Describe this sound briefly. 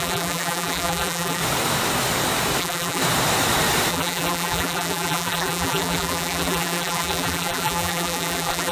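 Heavy rain pouring down onto a flooded street and foliage: a loud, steady hiss of falling water.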